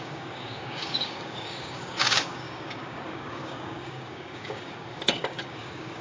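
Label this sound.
magpie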